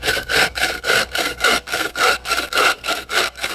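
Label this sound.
bow saw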